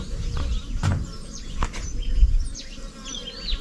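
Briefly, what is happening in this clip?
Wind rumbling and buffeting on the microphone, with scattered knocks and clicks.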